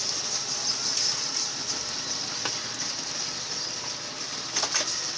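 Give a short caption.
Belt-driven soil mixer running steadily as wet clay-soil is fed through it, its drive pulley turning.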